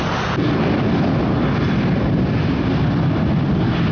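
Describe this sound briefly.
Airliner jet engines: an Airbus A320-family jet on final approach and touchdown, a steady rumble.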